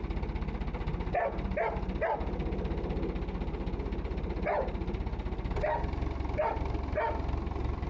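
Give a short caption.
A dog barking in bouts of a few sharp barks at a time, with long pauses between, over the steady low hum of a tractor engine running.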